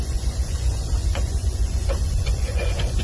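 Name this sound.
hydraulic press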